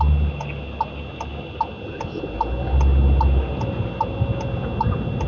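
A car's turn-signal indicator ticking steadily, about two to three clicks a second. Under it is a low engine hum that swells briefly near the start and again about two and a half seconds in, as the car pulls away in first gear.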